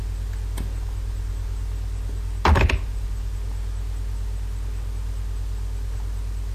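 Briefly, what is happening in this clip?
Steady low electrical hum, with a few short knocks.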